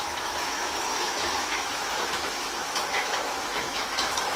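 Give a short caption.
LGB G-scale model train running on brass track laid on a hard floor: a steady rolling hiss from the wheels and motor, with scattered clicks as the wheels cross the rail joints.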